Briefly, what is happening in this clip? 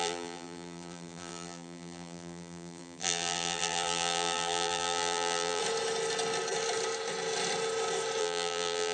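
Vertical bandsaw cutting small tabs from steel strap: a loud steady whine while the blade is in the metal, easing to a lighter running hum between cuts.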